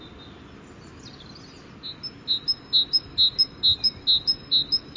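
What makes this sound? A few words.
animal chirp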